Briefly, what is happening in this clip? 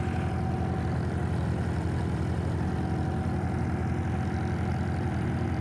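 A wooden abra water taxi's inboard diesel engine running steadily underway, heard from on board, with a constant high tone over its low drone.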